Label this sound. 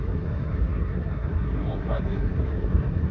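car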